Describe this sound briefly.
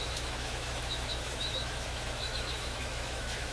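Steady outdoor background of low hum and even hiss.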